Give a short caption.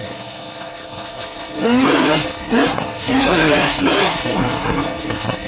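Dirt bike engine heard close up from the rider's helmet camera, revving hard and running up through the gears.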